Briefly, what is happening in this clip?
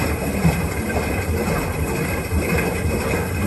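Front-loading washing machine mid-wash: the drum turns and the wash water sloshes and splashes inside it, over a steady low hum.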